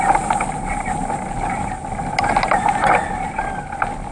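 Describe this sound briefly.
Bicycle riding noise through an action camera's microphone.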